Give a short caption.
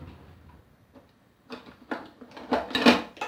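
Light clicks and knocks of kitchenware handled on a kitchen counter.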